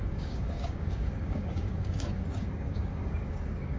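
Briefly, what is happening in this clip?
A person eating pizza: faint, scattered soft clicks and mouth sounds of chewing over a steady low hum.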